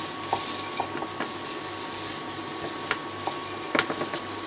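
A plastic spatula stirring rice, paneer and vegetables in a stainless steel pan, with irregular scrapes and clicks against the pan over a light sizzle from the hot pan.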